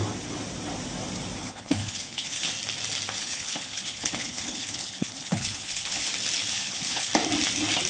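Shredded radish-and-egg pancakes sizzling in oil on an electric griddle, the sizzle growing louder as they are flipped over. A few short knocks from the knife turning them.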